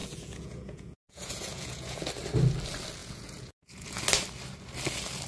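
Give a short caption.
Plastic bubble wrap crinkling as it is lifted and squeezed by hand, with a few sharp crackles spread through.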